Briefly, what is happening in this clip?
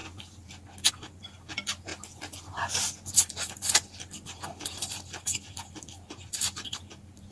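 Close-up mouth sounds of eating spicy instant noodles: chewing and slurping, with many small wet clicks and smacks.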